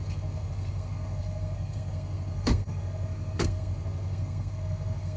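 Supercharged V8 Range Rover with its mufflers deleted, idling on a cold start with a steady, pulsing low exhaust rumble. Two sharp knocks come about two and three seconds in, the second as the open driver's door is shut.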